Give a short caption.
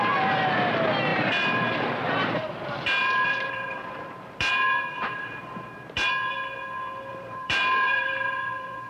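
Church bell hand-rung in a small belfry.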